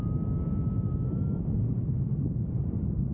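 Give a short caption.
Wind buffeting the camera microphone on a flying paraglider: a loud, dense low rumble with no pause.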